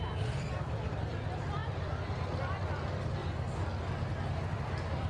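The V8 engines of several stationary demolition-derby cars run steadily with a deep drone, under a steady din of crowd chatter.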